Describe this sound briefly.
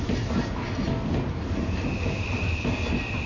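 Seibu Laview limited express train running slowly along the station tracks, its wheels clacking over rail joints under a steady low rumble.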